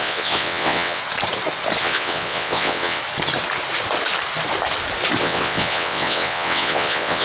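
Hikers' footsteps on a steep forest trail, irregular crunches, snaps and scuffs in dry leaf litter and twigs, over a steady high-pitched hiss.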